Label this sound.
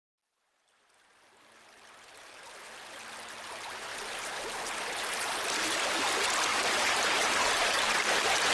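stream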